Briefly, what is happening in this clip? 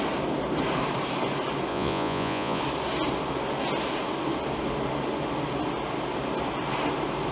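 Steady road and tyre noise of a car driving on wet pavement, heard from inside through a dashcam's microphone.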